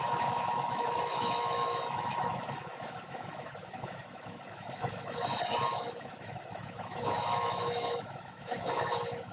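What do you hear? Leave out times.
A benchtop belt and disc sander's motor starts and runs with a steady hum.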